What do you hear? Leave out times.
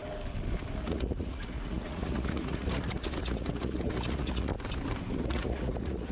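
Wind buffeting the microphone of a mountain bike rider on a dirt trail.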